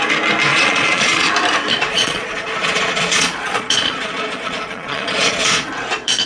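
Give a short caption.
Small plastic balls rolling and clattering through a plastic marble run.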